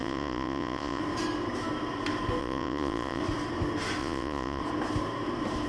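Steady restaurant room noise: a continuous machine hum and rumble with a few steady tones, and a few faint light clicks.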